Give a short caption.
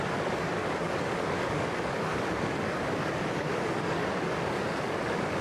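A river in flood rushing through white-water rapids: a steady, unbroken noise of fast-moving floodwater.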